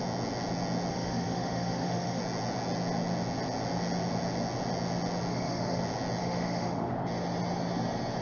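Electric tattoo machine buzzing steadily while its needle lines a stencilled design into skin.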